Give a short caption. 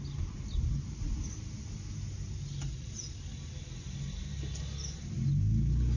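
Honda Accord 3.5-litre V6 with the muffler deleted, its exhaust rumbling steadily at low revs.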